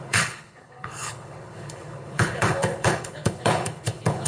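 A cleaver strikes a plastic cutting board once, hard, just after the start. From about halfway through it chops quickly and evenly, about five knocks a second, mincing peeled shallot cloves.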